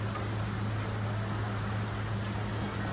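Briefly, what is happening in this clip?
Steady low electric hum with a few sharp clicks and taps of a metal spatula as wafers are lifted off small round hot irons onto a board.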